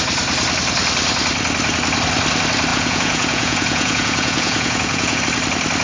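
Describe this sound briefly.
Single-cylinder stationary diesel engine running steadily under load, belt-driving a homemade table circular saw whose blade rips lengthwise through a teak log, the engine's beat under the hiss of the cut.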